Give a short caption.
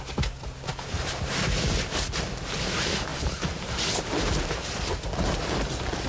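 Rustling and shuffling of sleeping bags being spread out over fur hides on a tent floor.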